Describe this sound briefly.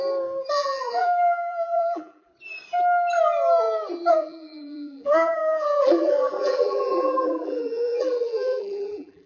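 Otterhounds howling together in chorus: several overlapping howls, each starting high and sliding down in pitch.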